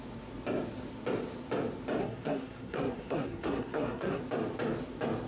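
Marker pen writing letters on a board: a quick run of short, sharp strokes and taps, about three a second, starting about half a second in and stopping near the end.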